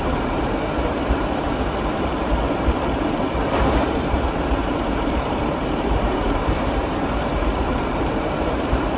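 A steady low rumbling background noise, with light irregular taps of a chef's knife slicing cabbage into julienne strips on a plastic cutting board.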